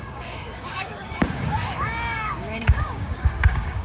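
Aerial fireworks shells bursting overhead: three sharp bangs, about one and a half seconds in, near three seconds and just before the end, the last two the loudest. People in the crowd talk in between.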